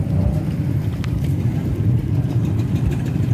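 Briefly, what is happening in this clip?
Motorcycle engines running, a steady low engine sound as bikes ride past.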